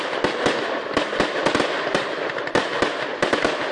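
Aerial fireworks display: rapid, irregular bangs of shells bursting, about four a second, over a continuous crackle.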